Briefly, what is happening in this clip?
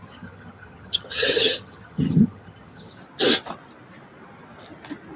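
A man's throat and nose noises.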